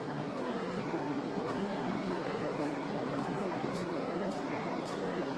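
Steady hiss of surf breaking on a sandy beach, with faint short chirps now and then.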